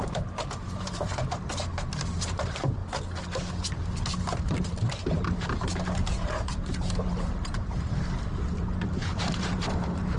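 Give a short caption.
A freshly caught fish flopping on the fiberglass deck of a small skiff, making irregular knocks and slaps, over a steady low rumble.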